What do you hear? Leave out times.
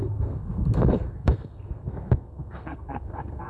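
A basketball bouncing on a hard outdoor court.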